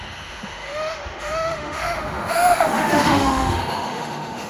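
Traxxas Maxx RC monster truck on 4S brushless power, its motor and drivetrain whining as it drives up and past at speed. The whine wavers in pitch with the throttle and is loudest about three seconds in.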